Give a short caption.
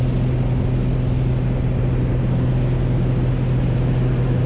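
Light aircraft's piston engine heard from inside the cabin.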